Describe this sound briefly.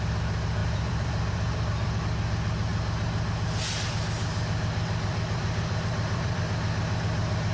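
Diesel freight locomotives running as they roll slowly past, a steady low engine drone.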